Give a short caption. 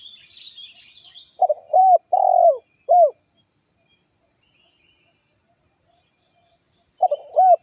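Spotted dove singing.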